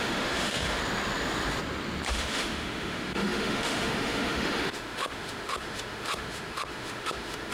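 A cleaver chopping on a round wooden cutting board, sharp strokes about two a second, starting about four and a half seconds in. Before that, a steady outdoor background with a couple of knocks.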